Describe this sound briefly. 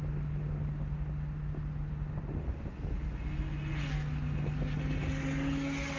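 Single-turbo BMW 335i's N54 inline-six pulling hard, heard from inside the cabin. Its pitch climbs, drops sharply at each gear change and climbs again, across several short clips split by brief silent cuts; one stretch holds a steady pitch, and the last clip rises from low revs.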